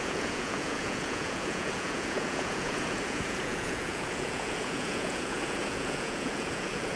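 River water rushing steadily over a low weir.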